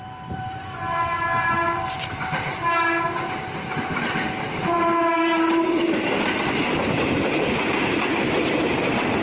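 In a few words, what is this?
train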